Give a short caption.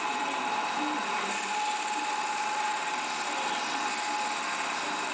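Tormach 1100 CNC with Duality Lathe turning a wooden spindle: a steady machine whine with a couple of constant tones, with the cutting tool shaving the spinning wood.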